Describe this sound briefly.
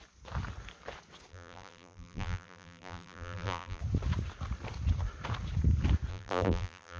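Footsteps on a stony, gravelly dirt track, at a steady walking pace.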